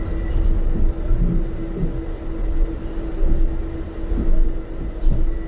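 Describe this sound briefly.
A TransMilenio articulated bus heard from the driver's cab.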